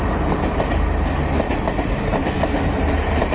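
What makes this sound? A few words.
train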